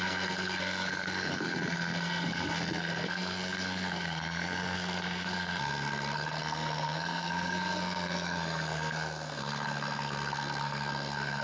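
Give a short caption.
JCB 3DX backhoe loader's diesel engine running steadily, its pitch stepping up and down several times as the machine works.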